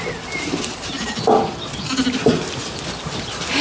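Zwartbles sheep bleating: two short bleats about a second apart, near the middle.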